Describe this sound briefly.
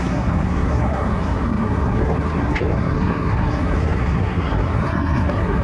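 Steady low engine-like rumble.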